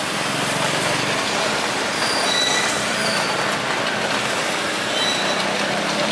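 Steady rushing noise of heavy rain mixed with airliner jet engines running at low power while taxiing. A few brief high-pitched squeaks come through about the middle and again near the end.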